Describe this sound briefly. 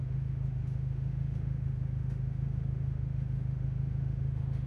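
An engine running steadily at idle: a constant low drone with a fast, even pulse, unchanged throughout.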